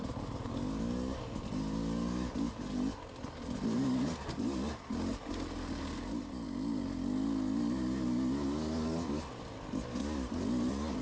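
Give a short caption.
Enduro dirt bike engine revving up and down over and over, its pitch rising and falling with constant throttle changes.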